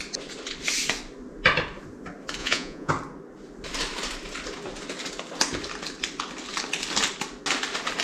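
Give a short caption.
Crinkly plastic bags of dried hibiscus and rose buds rustling as they are handled and set down on a tabletop, in several bursts.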